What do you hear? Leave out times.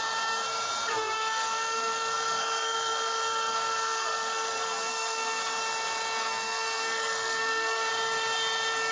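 CNC milling machine spindle and end mill cutting aluminium: a steady whine held at a constant pitch over the hiss of the cut.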